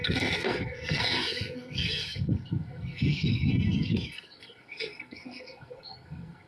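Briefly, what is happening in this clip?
Radio-controlled WPL B-36 scale truck crawling in stop-start bursts over dry pine needles, grass and twigs. Its electric motor and gearbox give a faint whine, with crackling and rustling of the dry litter under the tyres.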